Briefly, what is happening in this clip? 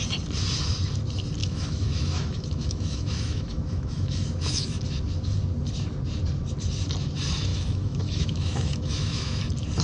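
Newborn French Bulldog puppies suckling at their mother, making many quick wet sucking and smacking clicks, over a dog's steady panting and a constant low hum.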